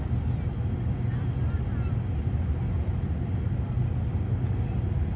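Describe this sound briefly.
Engines of slow-moving parade vehicles running in a steady low rumble.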